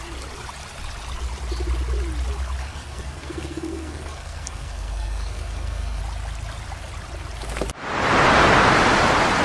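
Soft water ambience with a low rumble and a few faint chirps. About seven and a half seconds in, it switches abruptly to the loud, even rush of ocean surf breaking on rocks, which stops suddenly near the end.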